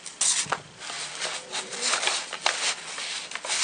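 Cardstock paper tags rustling and scraping as they are handled and slid into a paper envelope pocket, with irregular light clicks and taps.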